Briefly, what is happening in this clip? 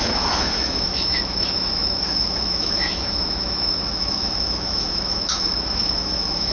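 A steady high-pitched trill or whine, like a cricket's, holds unbroken throughout.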